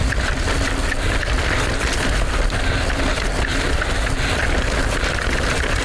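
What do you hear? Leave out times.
Wind rumbling on a helmet-mounted microphone as a mountain bike descends a dry dirt singletrack at speed, tyres rolling and the bike rattling with many small clicks and knocks.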